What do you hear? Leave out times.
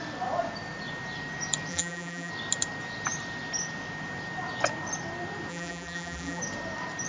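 Computer mouse clicks.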